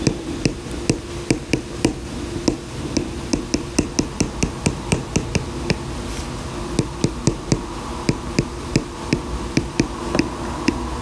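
Stylus tapping and clicking on an iPad's glass screen during handwriting: sharp, irregular ticks a few times a second with a short pause about halfway through, over a faint steady hum.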